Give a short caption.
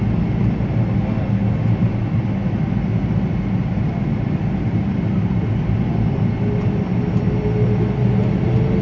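Cabin noise of a Boeing 777-300 taxiing, heard from a seat by the wing.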